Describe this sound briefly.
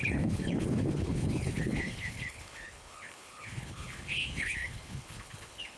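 Birds chirping, with several short rising-and-falling chirps in quick succession.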